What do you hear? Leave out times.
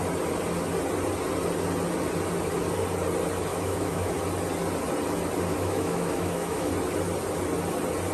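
Water spraying steadily from a handheld shower head, a constant even hiss of running water.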